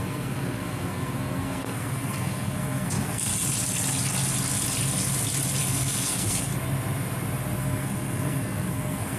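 Faucet on a Metro-North M8 railcar restroom sink running into the basin for about three seconds, then cutting off abruptly.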